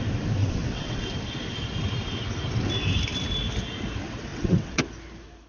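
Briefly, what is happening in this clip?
A vehicle rumbling steadily along with intermittent high squealing.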